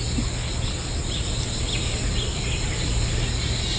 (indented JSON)
{
  "title": "金龍湖, Xizhi Dist., 新北市 - Bird calls",
  "date": "2011-07-16 06:07:00",
  "description": "Bird calls, Morning at the lakes\nBinaural recordings, Sony PCM D50",
  "latitude": "25.07",
  "longitude": "121.63",
  "altitude": "44",
  "timezone": "Asia/Taipei"
}